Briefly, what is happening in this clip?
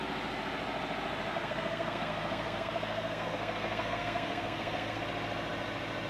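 Boat engine running steadily, a constant droning hum with a slight drift in pitch.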